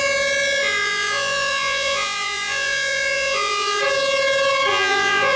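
Two-tone fire engine siren of the German-Austrian Martinshorn type, on a MAN fire truck under way. It switches back and forth between a lower and a higher note, the pair repeating about every second and a half.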